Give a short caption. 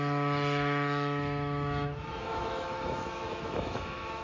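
Train horns sounding one after another in short spliced clips, each a held multi-note chord that cuts off abruptly. A couple of deeper horns come in among them.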